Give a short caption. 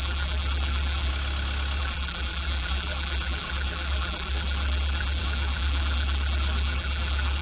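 Caterpillar compact track loader's diesel engine idling steadily close by, a constant low hum that does not change.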